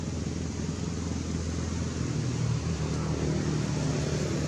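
A motor vehicle engine running close by: a steady low hum that grows a little louder in the second half.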